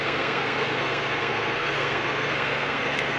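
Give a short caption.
Heavy tow truck's diesel engine idling steadily, with a few short knocks or clanks from the crew working on the recovered minivan.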